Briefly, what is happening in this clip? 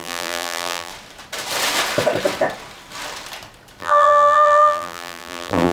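Paper wrapping rustling and crinkling as it is lifted out of a cardboard box.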